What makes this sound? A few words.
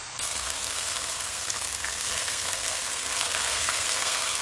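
frying meat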